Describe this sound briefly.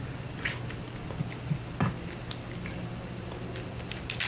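Close-miked eating by hand from a seafood boil: wet mouth smacks, biting and chewing, with about half a dozen short separate clicks and squishes as food is pulled apart with the fingers.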